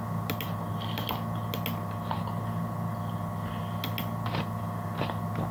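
Computer mouse clicking: a handful of short, sharp clicks, some in quick pairs, over a steady low electrical hum.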